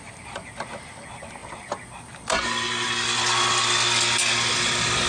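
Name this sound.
air conditioner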